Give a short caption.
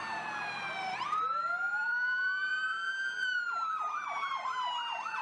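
Emergency vehicle sirens wailing.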